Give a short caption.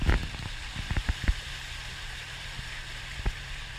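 Steady rush of tyre spray and water as a pickup truck drives through floodwater on a flooded highway, heard through the open window.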